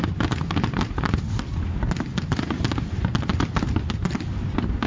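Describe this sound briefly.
Aerial fireworks display at its height: many shells bursting in quick succession, their bangs overlapping into a continuous rumble.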